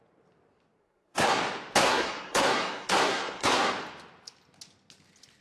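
Five rapid shots from a .22 Short rapid-fire target pistol, about half a second apart, each ringing out briefly in the range hall: one five-shot series at the turning targets. A few much fainter clicks and shots follow.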